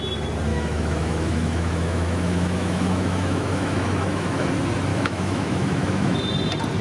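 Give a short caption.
Steady roadside traffic noise.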